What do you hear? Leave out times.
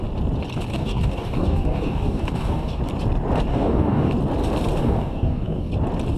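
Wind buffeting the microphone over the rumble of a mountain bike's tyres rolling on a dirt trail, with scattered clicks and rattles from the bike over the rough ground.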